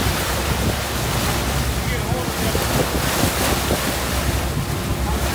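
Wind buffeting the microphone over the steady rush and splash of seawater along the hull of a moving fishing boat.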